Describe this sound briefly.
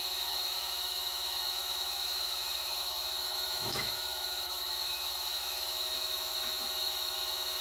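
Steady, unchanging whine of a power tool running in the background.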